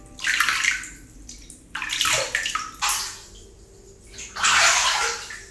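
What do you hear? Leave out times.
Water splashing and pouring in a bathtub, in a series of short, irregular gushes.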